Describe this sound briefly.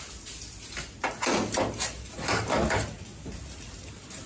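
Metal clanks and knocks of magnets and a steel pry bar being set down and moved on the sheet-steel replacement floor pan of a VW Mk1 Rabbit.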